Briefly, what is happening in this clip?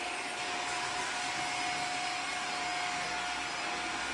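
Vacuum cleaner running steadily on a staircase.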